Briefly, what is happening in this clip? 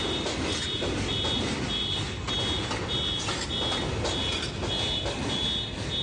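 New York City subway train running through the station on the steel elevated structure: a steady heavy rumble with wheel clatter.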